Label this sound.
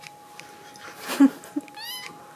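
kitten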